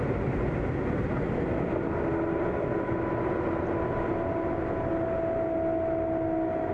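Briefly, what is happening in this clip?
Sendai Subway Namboku Line 1000 series train heard from inside the car while it runs. The Mitsubishi IGBT-VVVF traction inverter and motors give several steady tones over the rumble of wheels on rail.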